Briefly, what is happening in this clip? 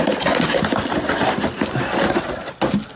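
Plastic bubble wrap crinkling and crackling as it is handled and pulled off a camera lens.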